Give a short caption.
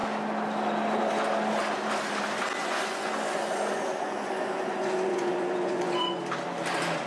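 Scania K230UB bus's diesel engine and ZF automatic gearbox under way, heard from inside the cabin: a loud, steady engine hum and whine while the bus pulls.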